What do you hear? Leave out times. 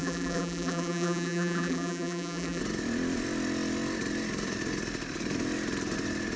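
Yamaha YZ250 two-stroke dirt bike engine running hard on board, its pitch climbing and dropping again and again with throttle and gear changes. The engine is freshly rebuilt, top and bottom end.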